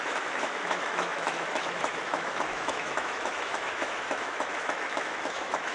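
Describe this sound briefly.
Applause from a large audience.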